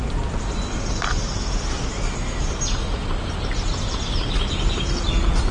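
Forest ambience: a steady low rumble with faint bird chirps, and a single sharp click about a second in.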